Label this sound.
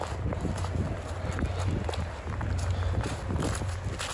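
footsteps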